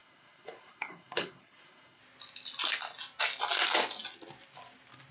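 A few faint taps, then crinkling and rustling of a foil hockey-card pack wrapper as it is picked up and handled, in several short crackly bursts.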